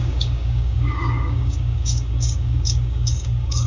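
A few faint, short scrapes of a Gem Damaskeene safety razor cutting lathered stubble against the grain, over a low steady hum.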